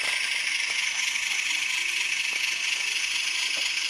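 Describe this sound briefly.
HO-scale BLI Trackmobile rail car mover model running along the track, with a steady mechanical rattle from its motor, gearing and onboard sound-decoder speaker.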